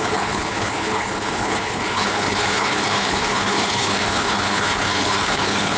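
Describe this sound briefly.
Electric hand mixer beating butter and powdered sugar in a glass bowl.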